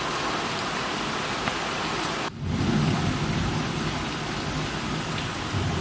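Steady rain hiss from a thunderstorm; about two seconds in, after a brief dropout, a low rumble of thunder comes in over the rain and rolls on, swelling again near the end.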